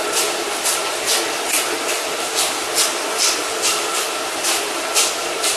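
Oiled hands squeezing and patting minced-meat kabab mixture onto a skewer, a soft wet squish about twice a second, over a faint steady hum.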